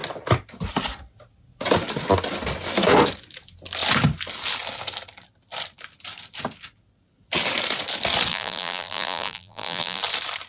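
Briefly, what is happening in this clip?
Clear plastic bags around model-kit sprues crinkling and rustling as they are lifted out and handled, in long stretches broken by short pauses.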